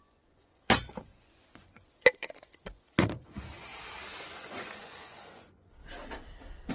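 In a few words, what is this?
geese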